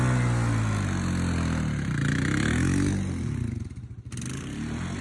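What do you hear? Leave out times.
ATV engine running under a plow blade.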